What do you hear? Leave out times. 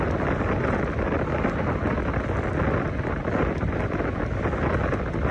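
Wind buffeting the microphone of a phone mounted on a road bike's handlebars during a descent at about 50 km/h: a loud, steady rush of noise strongest in the low end.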